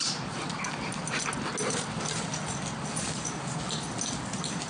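A large dog moving about as she plays in a grassy yard: a scattered run of short, soft clicks and knocks, the loudest just after the start.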